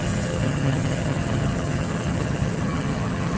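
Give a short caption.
Komatsu PC195LC excavator's diesel engine running steadily under hydraulic load as it digs and swings soil into a dump truck.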